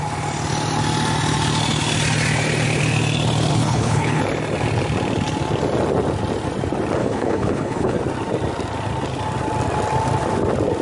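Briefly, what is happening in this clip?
Vehicle engine running while driving, with wind noise on the microphone.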